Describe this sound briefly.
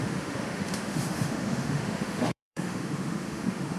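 Outdoor woodland ambience.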